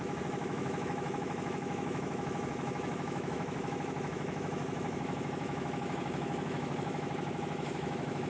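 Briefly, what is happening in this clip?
Engine of a portable concrete mixer running steadily while the drum turns a batch of concrete.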